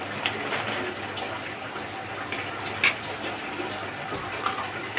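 A person eating noodles from a plate with a fork: scattered small clicks of the fork against the plate and mouth sounds over a steady hiss, with one sharper click about three seconds in.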